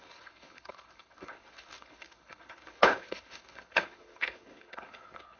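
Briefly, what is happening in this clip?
Desk telephone being dialled: a few handling clacks as the handset is lifted.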